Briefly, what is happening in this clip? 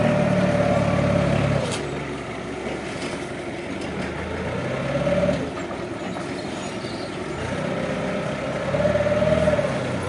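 Linde diesel forklift engine running and revving up and down repeatedly as the truck manoeuvres and lifts, with a whine that rises and falls along with the revs.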